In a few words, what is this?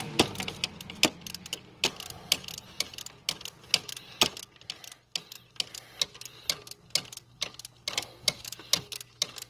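ratchet wrench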